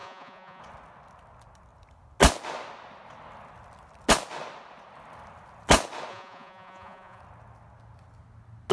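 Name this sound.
pistol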